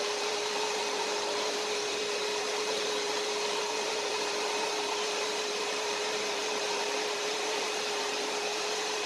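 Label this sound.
vacuum cleaner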